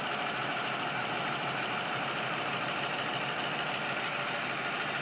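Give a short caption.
XY-OQ-7000A automatic napkin tissue folding machine running in production, with a steady, fast mechanical clatter and whir from its folding and cutting mechanism.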